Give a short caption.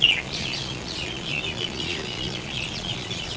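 Many small birds chirping together, quick high chirps overlapping densely and continuously, over a low background rumble.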